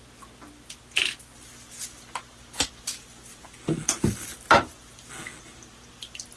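Light clicks, taps and drips as a chainsaw crankcase part is lifted out of an ultrasonic parts cleaner's tank with tongs, with a sharper knock about four and a half seconds in. A faint steady low hum runs underneath.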